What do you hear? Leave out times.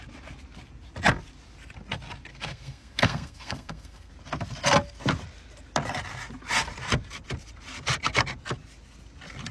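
Roof slates scraping and clicking against each other as a replacement slate is slid into place over a metal slate hook and handled.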